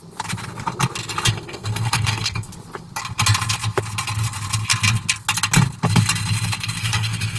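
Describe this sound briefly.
Cordless power driver whirring with clicking and rattling as it drives screws up into the underside of a wall-hung propane heater's sheet-metal cabinet.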